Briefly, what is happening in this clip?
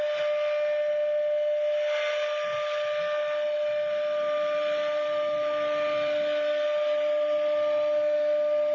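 CNC router spindle running at a steady high whine as its bit cuts scrollwork into a wooden panel, with a hiss of cutting underneath.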